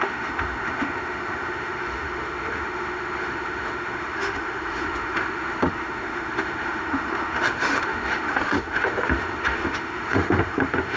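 Cardboard packing insert and a metal detector shaft section being handled and worked loose, giving a scatter of sharp clicks, knocks and scrapes, mostly in the second half, over a steady mechanical hum.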